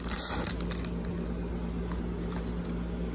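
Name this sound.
card pack wrapper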